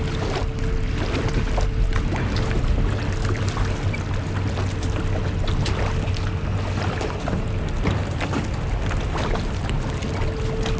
Red Flynn Dr, Beacon, NY, USA - Hudson River at Beacon Sloop Club
Sounds of the Hudson River at Beacon Sloop Club. Zoom H6